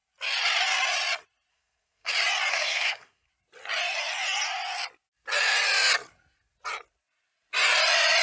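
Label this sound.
animal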